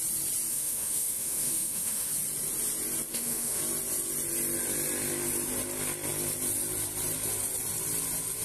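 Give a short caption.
Chicken sizzling on a hot flat-top griddle, with metal spatulas scraping and tapping on the steel as it is turned and chopped.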